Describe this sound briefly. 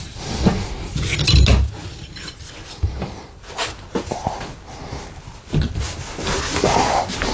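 An adjustable wrench and an extension bar clinking, scraping and knocking against a steel power steering rack as its inner tie rod is turned loose, in irregular bursts of metal-on-metal clatter.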